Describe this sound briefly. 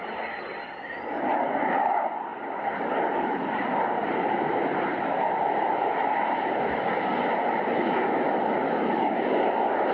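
Belgian F-16's Pratt & Whitney F100 turbofan jet engine heard from the ground as the fighter flies display manoeuvres.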